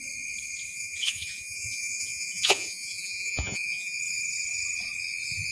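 Steady high-pitched chorus of night insects, in several unbroken bands, with a few brief clicks and one sharper knock about three and a half seconds in.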